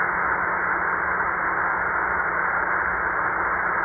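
XHDATA D-808 shortwave receiver in upper sideband at 3413 kHz giving a steady static hiss with a faint low hum under it. No station comes through: the single-sideband signal being sought is not received.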